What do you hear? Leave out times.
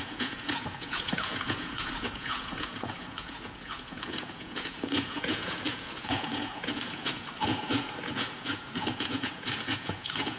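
Crushed ice being chewed and crunched in the mouth, a dense run of irregular crunches, with a metal spoon scooping ice from a steel pot.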